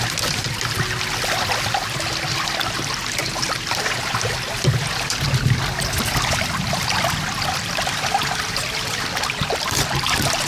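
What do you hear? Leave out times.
Water splashing and trickling, with scattered small clicks and a few low knocks.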